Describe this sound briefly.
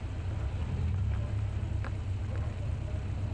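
Caterham Roadsport race car's four-cylinder engine running at low, steady revs as the car rolls slowly, heard onboard with wind on the microphone.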